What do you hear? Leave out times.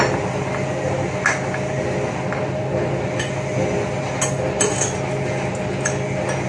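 Metallic clinks and taps of CVT parts and tools being handled and fitted on a Honda Beat scooter's transmission.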